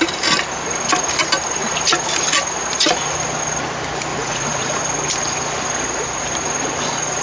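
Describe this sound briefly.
Water running in a small stream.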